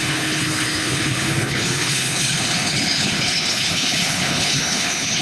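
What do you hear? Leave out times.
Cessna Citation 501's twin turbofan engines, Pratt & Whitney JT15Ds, whining steadily as the jet taxis.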